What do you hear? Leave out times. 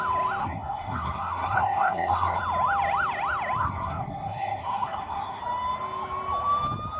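Fire-engine sirens sounding.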